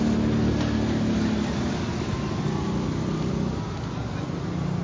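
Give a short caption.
A car driving past close by.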